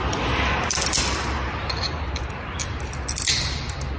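Grozing pliers nipping small chips off the edge of a cut circle of black glass, cleaning up the rough tags left after breaking it out: a few sharp snaps, two about a second in and another after about three and a half seconds.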